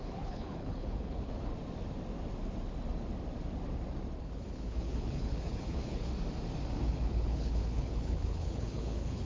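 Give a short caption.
Street noise around Hong Kong double-decker trams: a steady rumble of trams and traffic.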